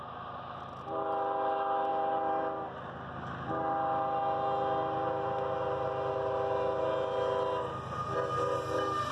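CSX freight locomotive's air horn sounding at a grade crossing: a long blast about half a second in, a longer one, then a short one near the end, over the steady rumble of the approaching train.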